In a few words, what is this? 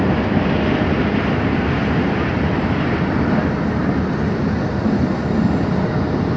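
train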